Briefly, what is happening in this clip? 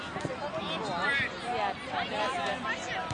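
Overlapping shouts and calls from youth soccer players and sideline spectators.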